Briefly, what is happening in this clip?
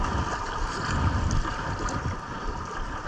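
River water running past a kayak, with low wind rumble on the GoPro microphone.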